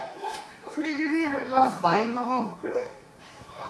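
A person's voice making a series of short calls that rise and fall in pitch, with no clear words.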